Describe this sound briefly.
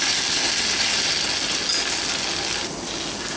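Small squid-and-vegetable pancakes (ojingeo-jeon) sizzling in oil in a ceramic-coated frying pan.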